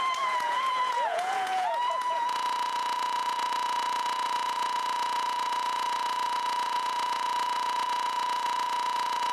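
A young performer's high singing voice gliding up and down around one high pitch, with scattered claps and crowd noise, for about three seconds. Then the sound cuts abruptly to a single unwavering tone at about the same pitch, which holds steady and unchanged for the rest.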